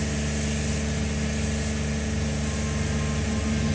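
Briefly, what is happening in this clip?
Car-wash pressure washer running: a steady motor-pump drone with the hiss of foam spray.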